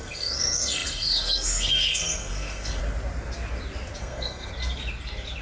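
Small birds chirping: several quick, overlapping calls, busiest in the first half and thinning out later, over a faint low background rumble.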